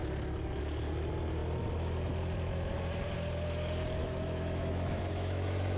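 A vehicle engine running steadily, with a faint tone that rises slowly through the middle as it picks up speed.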